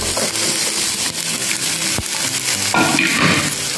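Diced capsicum and carrot sizzling as they land in hot oil in a frying pan with garlic and corn. There is a steady hiss, a sharp click about two seconds in, and a louder burst of sizzling about three seconds in.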